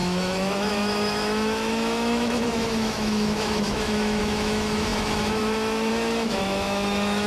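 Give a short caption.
Onboard sound of a Carbir DS3 Formula Continental's 2-litre Ford Zetec four-cylinder engine at racing speed. The engine pitch climbs slowly through each gear and jumps sharply at the gear changes, several times over, with wind rushing past.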